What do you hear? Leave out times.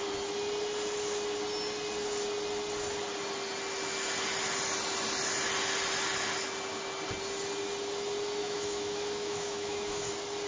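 Goblin Aquavac 620 canister vacuum, fitted with a Vax New Wave 1100 motor, vacuuming a rug: a steady motor whine over a rush of air.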